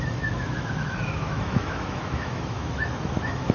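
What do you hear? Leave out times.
A flock of Eurasian tree sparrows chirping while feeding on the ground.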